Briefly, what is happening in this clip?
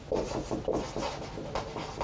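Marker pen scratching and squeaking on a whiteboard in a run of short strokes as words are written.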